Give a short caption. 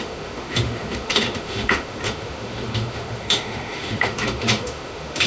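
Irregular small clicks and taps of an Allen key and fingers working bolts and nuts on a 3D printer's aluminium frame.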